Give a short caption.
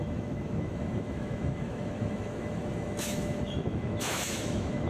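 Taiwan Railways E200-class electric locomotive (E209) pulling a Chu-Kuang express out of the station and past, its machinery running with a steady whine over the rumble of the train, growing louder as it gathers speed.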